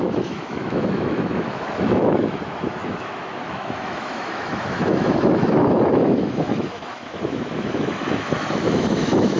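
Outdoor street noise: a rushing din of road traffic that swells and fades every few seconds as vehicles go by.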